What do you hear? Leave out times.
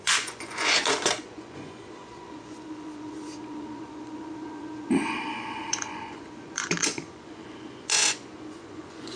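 Small metal clicks and rattles of a Ruger LCP II pistol being taken down by hand, with a key prying up its takedown pin.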